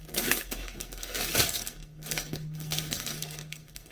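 Clear plastic wrapping crinkling and rustling in irregular bursts as it is pulled off a manga volume.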